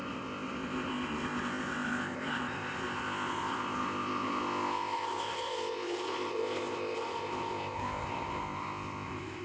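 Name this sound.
tractor engine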